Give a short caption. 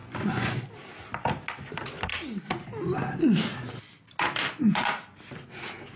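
Wooden magnetic alphabet letters being sorted on a table and set onto a magnetic board: a string of small irregular clicks and clacks, with soft breaths and brief murmured voice sounds.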